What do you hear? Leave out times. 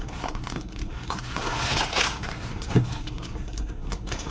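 Trading-card pack wrappers crinkling and tearing as packs are ripped open by hand. It is a running stream of small clicks and rustles, with a few louder crinkling swells.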